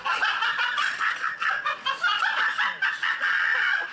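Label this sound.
laughter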